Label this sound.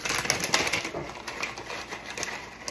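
plastic bag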